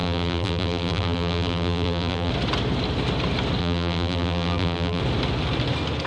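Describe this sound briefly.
Vibrafloor vibrating silo-floor reclaimer running under a load of crystal potash: a low machine hum under a steady hiss of granules moving.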